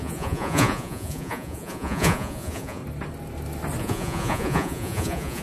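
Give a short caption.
Kato HD512E crawler excavator's diesel engine running steadily under load, with about ten irregular knocks and clunks as the machine works, typical of the bucket packing down mud on a field dike.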